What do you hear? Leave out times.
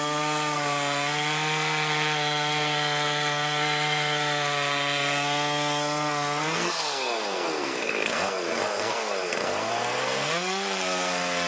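Stihl 044 two-stroke chainsaw with a carbide chain running at full throttle, bucking through a log. The engine holds a steady pitch under load.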